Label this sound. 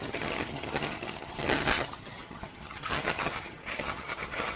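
wiping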